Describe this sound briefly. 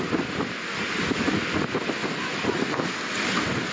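Wind buffeting the microphone on a cruise ship's open deck: a steady rushing noise with uneven, rumbling gusts.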